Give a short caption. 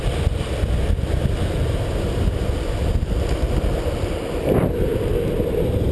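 Steady rush of wind over the camera microphone and longboard wheels rolling on asphalt during a fast downhill run, with a few brief knocks.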